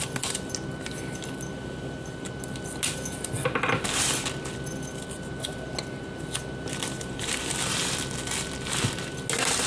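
Plastic bag crinkling and rustling as it is handled, in a few short spells, with several sharp clicks in between.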